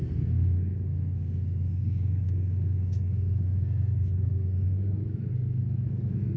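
Low, steady engine drone from a large cargo ship moving under tow, with a deep hum that steadies about half a second in. It cuts off abruptly near the end.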